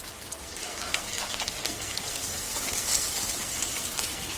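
Steady sizzling and crackling of food cooking in a pan on the stove, with a few light clicks of a metal spatula against a metal tray.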